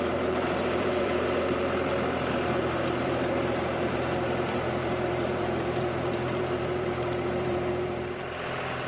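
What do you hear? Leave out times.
John Deere 5055D's three-cylinder diesel engine running steadily under load, driving a PTO rotary tiller working the soil.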